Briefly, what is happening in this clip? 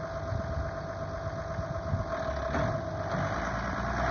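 John Deere 7320 tractor's six-cylinder diesel idling while the 740 front loader is lowered.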